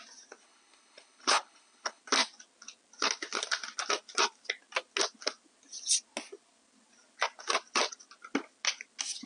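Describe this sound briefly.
A tarot deck being shuffled by hand close to a clip-on mic: irregular card clicks and papery scrapes in bursts.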